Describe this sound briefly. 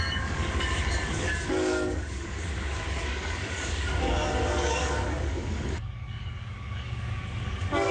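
Florida East Coast Railway diesel locomotives sounding their air horns, a chord, in two series of long and short blasts, over the low rumble of the passing freight train.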